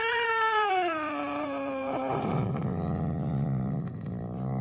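Black-and-white domestic cat giving one long, drawn-out meow that falls in pitch over about two seconds, then trailing into a lower, quieter moaning sound. It is the demanding call of a cat that wants to be let outside.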